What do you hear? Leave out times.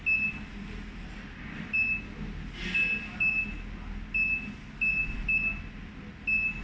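Touchscreen control panel of a vacuum planetary centrifugal mixer beeping at each key press as settings are entered. The beeps are short, high and single, a couple dozen of them at irregular intervals. A few louder clicks fall among them, over a low steady hum.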